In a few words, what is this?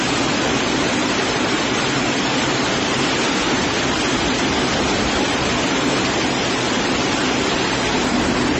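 floodwater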